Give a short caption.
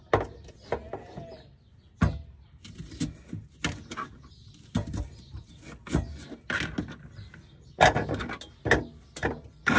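Knife cuts and small knocks on a plastic cutting board.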